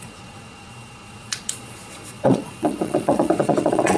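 Two small clicks, then a single loud knock and a fast run of rattling ticks, about eight to ten a second, from a UV curing torch and tools being handled and set down at a fly-tying bench.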